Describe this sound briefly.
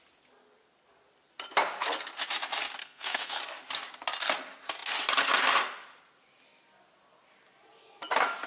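Metal cutlery clattering and clinking in a plastic drawer organiser as a hand rummages through it, in three bursts with pauses between.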